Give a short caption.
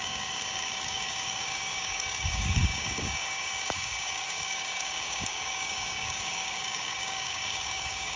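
A small electric motor whines steadily under a continuous hiss of spraying water, with a few dull low thumps.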